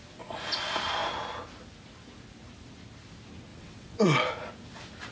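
A man exhaling hard for about a second, then a short, loud grunt that drops in pitch, the breathing of someone working out with a dumbbell.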